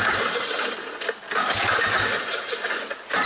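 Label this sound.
snowmobile engine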